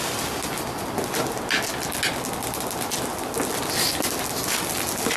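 Bouncy ball burning, crackling: a steady hiss with scattered, irregular sharp crackles and pops.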